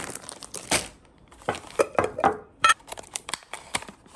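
Thin plastic packaging crinkling and crackling as it is handled, a run of irregular rustles and sharp clicks.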